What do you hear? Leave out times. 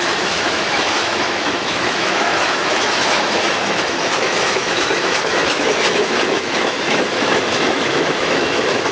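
Freight cars (covered hoppers and boxcars) of a long mixed freight train rolling past, with a steady rumble and the clickety-clack of wheels over the rail joints.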